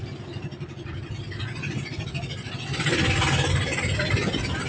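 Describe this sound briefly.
Motorized outrigger boat's engine running steadily under way.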